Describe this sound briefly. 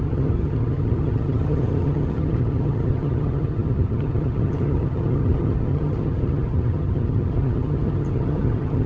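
Jet airliner cabin noise in flight: a steady low rumble of the engines and airflow heard from a window seat over the wing, with a faint steady whine.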